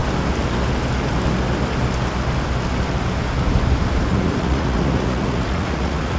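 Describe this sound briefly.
Heavy rain pouring steadily in a thunderstorm.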